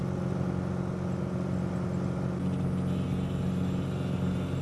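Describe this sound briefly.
Rockwell Commander 114's six-cylinder piston engine and propeller running steadily, heard from inside the cabin. The drone's pitch jumps abruptly a few times.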